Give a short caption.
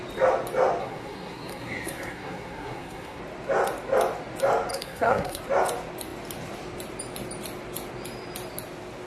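Grooming scissors snipping repeatedly around a Yorkshire terrier's muzzle, while the small dog gives short yips.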